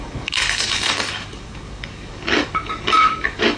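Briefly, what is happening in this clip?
Biting into and chewing a crispbread.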